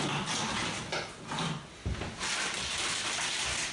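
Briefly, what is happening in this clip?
Clear plastic packaging bag crinkling as it is handled, in two long rustling stretches.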